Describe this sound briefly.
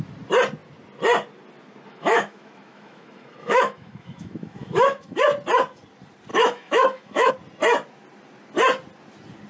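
A dog barking over and over at laundry tumbling in a front-loading washing machine.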